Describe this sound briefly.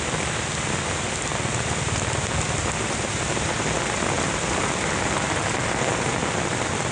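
Steady rain falling on dense leaves, grass and standing water, an even hiss that holds without a break.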